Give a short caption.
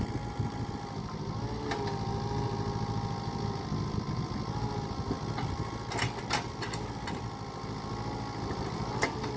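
Mini excavator's engine running steadily under load as the arm digs and lifts soil, with a whine that comes and goes as the arm moves. A few sharp metallic knocks come from the bucket and arm.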